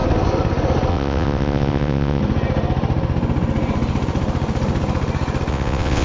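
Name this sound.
engine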